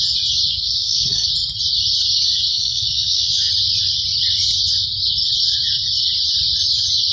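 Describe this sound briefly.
Insect chorus: a steady, unbroken high-pitched chirring, with a low rumble underneath.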